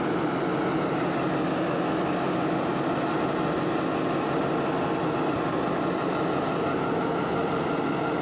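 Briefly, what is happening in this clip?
Alsthom diesel-electric locomotive's engine running steadily, a dense even drone with no breaks.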